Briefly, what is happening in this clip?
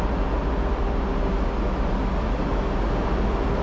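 Ship's running machinery heard inside the funnel casing: a loud, steady drone with a low rumble and several steady hums underneath, unchanging throughout.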